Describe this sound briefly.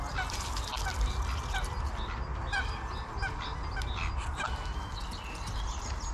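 Geese honking.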